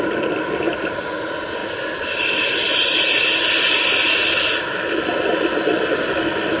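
A steady, even underwater noise heard through a camera housing. About two seconds in, a louder hiss lasts about two and a half seconds and then cuts off: a scuba diver drawing a breath through the regulator.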